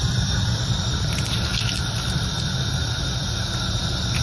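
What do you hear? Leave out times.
Steady low hum of background noise.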